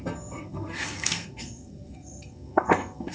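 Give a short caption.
Handling noise from a cardboard speaker box.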